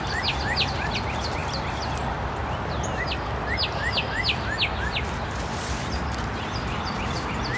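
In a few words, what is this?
duck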